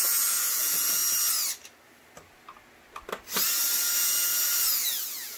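Power drill backing screws out of a vacuum cleaner's bottom plate: two runs of a steady high whine. The first lasts under two seconds; the second starts about three and a half seconds in and winds down near the end. A few light clicks come between them.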